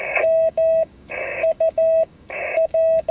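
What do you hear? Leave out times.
Slow Morse code from a Yaesu FT-817D transceiver: a single steady tone of about 600 Hz keyed in short and long dots and dashes. Bursts of hiss come along with some of the longer tones.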